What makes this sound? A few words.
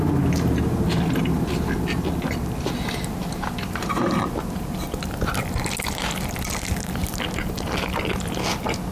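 food handling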